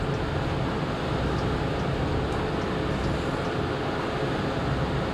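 Twin outboard motors running steadily with the boat under way, mixed with rushing wind and water.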